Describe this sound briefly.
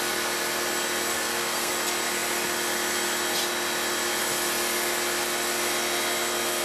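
Pressure washer running steadily while its foam cannon sprays soap foam: an even motor whine under a continuous spray hiss.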